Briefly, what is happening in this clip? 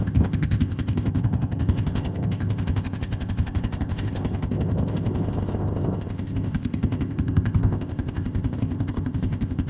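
Motorized outrigger boat's engine running steadily under way, with water splashing against the hull and outrigger floats.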